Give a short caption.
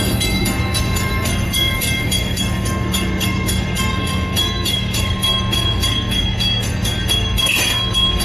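Metra commuter train of bilevel gallery cars rolling away through a grade crossing with a steady rumble.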